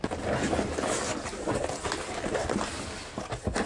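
Cardboard shipping box being opened by hand: the cardboard rustling and scraping, with irregular crackles and knocks, one sharper knock near the end.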